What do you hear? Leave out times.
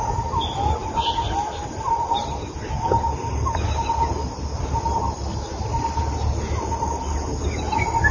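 Forest birdsong.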